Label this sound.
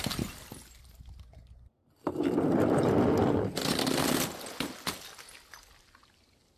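breaking glass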